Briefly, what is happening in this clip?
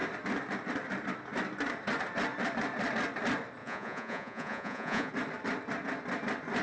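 Drums played in a fast, dense, continuous beat, loud throughout.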